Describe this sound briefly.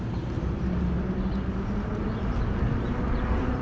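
Lectric XP e-bike's rear hub motor whining under way, its pitch creeping slowly up as speed builds, over a steady rush of wind and road noise.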